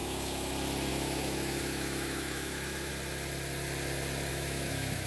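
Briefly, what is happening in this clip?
Honda GX390 single-cylinder engine on a homemade stump grinder running hard as its cutter wheel chews into a birch stump, wood chips spraying.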